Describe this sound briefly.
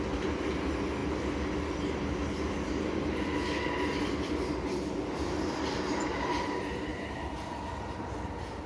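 MTR M-Train electric multiple unit running through a tunnel, heard from inside the passenger car: a continuous rumble of wheels and running gear.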